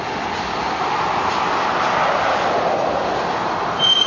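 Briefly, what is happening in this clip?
Freight train cars rolling past at close range, with a steady rumble and wheels clicking over the rail joints.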